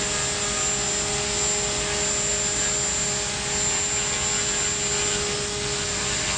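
Align T-REX 450 electric RC helicopter hovering: a steady whine from its electric motor and gearing, holding a constant pitch over the rush of the rotor blades.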